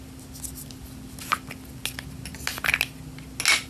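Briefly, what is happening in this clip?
Small plastic containers being handled and opened: a scattered series of sharp plastic clicks and taps.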